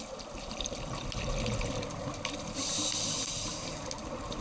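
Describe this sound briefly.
Scuba diver breathing underwater through a regulator.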